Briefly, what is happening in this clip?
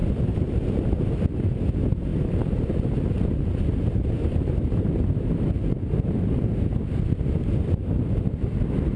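Heavy wind noise buffeting a helmet-mounted camera's microphone on a fast ski run, mixed with the rush of skis over snow.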